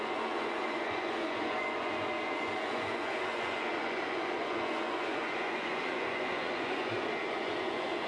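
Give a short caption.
Electric upright vacuum cleaner running steadily, a constant loud rush of air with a thin high whine over it.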